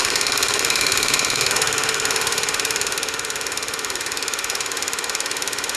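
Film projector running: a fast, even mechanical clatter over a steady hum, a little louder for the first couple of seconds.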